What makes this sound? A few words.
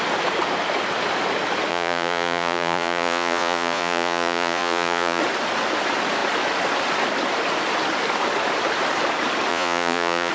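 stream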